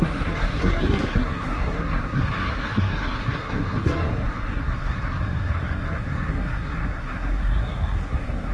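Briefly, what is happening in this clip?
Steady road noise of a motorcycle riding through traffic: engine and tyre noise, wind rumbling on the microphone, and trucks and motorcycle tricycles running close by.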